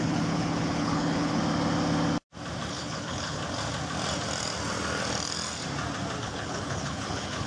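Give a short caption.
Diesel engine of an ABG asphalt paver running steadily, with an even, pitched drone.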